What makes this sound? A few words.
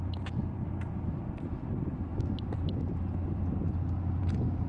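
Geiger counter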